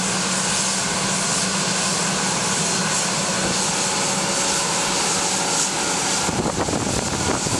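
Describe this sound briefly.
Bombardier Global Express business jet's two rear-mounted Rolls-Royce BR710 turbofans running at ground idle: a steady whine and hiss with several held tones.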